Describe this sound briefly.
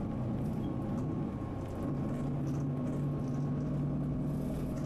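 Mitsubishi Fuso Aero Midi MK bus's 6M61 inline-six diesel running under way, heard inside the cabin.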